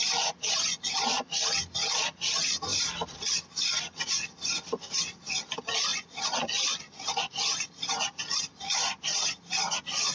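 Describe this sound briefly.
Golok machete blade being stroked back and forth over the red, finer-grit side of a two-grit whetstone.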